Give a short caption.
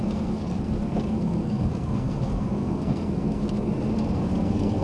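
Alfa Romeo 159 2.4 JTDm's five-cylinder turbodiesel running steadily under way, a low engine drone over tyre and road rumble.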